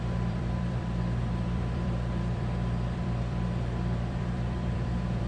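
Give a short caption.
Steady low electrical or fan-like hum with an even hiss and a faint steady high tone, unchanging throughout, with no distinct events.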